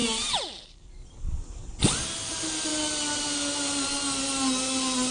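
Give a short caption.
Pneumatic right-angle die grinder with a small sanding disc, whining at high speed over an air hiss as it grinds paint off the steel of a car trunk lid down to bare metal.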